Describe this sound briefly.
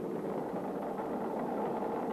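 Fishing boat's engine and creel-hauling winch running steadily, slowly growing louder.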